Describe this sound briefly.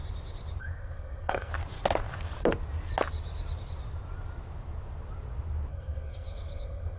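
Woodland ambience: small birds chirping in short high series over a steady low rumble.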